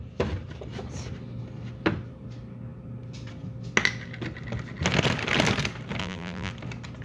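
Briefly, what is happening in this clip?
A few sharp knocks.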